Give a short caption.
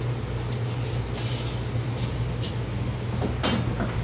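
A steady low mechanical hum from a running machine, with two short hisses and a few light knocks.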